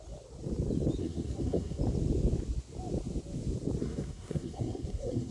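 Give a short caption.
Wind buffeting the microphone in a loud, uneven rumble.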